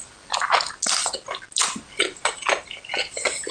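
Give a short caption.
Close-miked mouth sounds of a man eating spaghetti: slurping strands and chewing, with many soft wet clicks and smacks.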